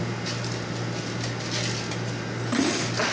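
Plastic cups and dishes clinking and knocking as they are handled at a commercial dish sink, over a steady kitchen machine hum, with a loud short rush of noise near the end.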